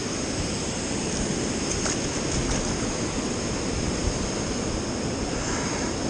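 Steady rush of a fast river pouring over rocky rapids and small falls, with a low rumble underneath.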